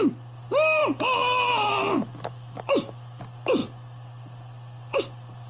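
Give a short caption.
Beatboxer making nasal beatbox sounds with his hand clamped over his mouth, the air pushed out through the nose. First come a few short pitched hums like a muffled scream.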